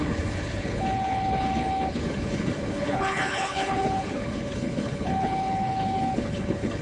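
Diesel-hauled passenger train rolling through a level crossing, its wheels rumbling steadily over the rails. Over it sounds the crossing's two-tone warning alarm, a higher and a lower tone swapping about once a second, and a one-second blast of the train horn about three seconds in.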